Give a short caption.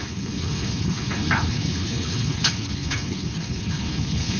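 Gopchang and cabbage sizzling on a flat griddle while being stir-fried with two metal spatulas. The sizzling is steady, and the spatulas scrape and clack against the griddle plate in short, irregular clicks.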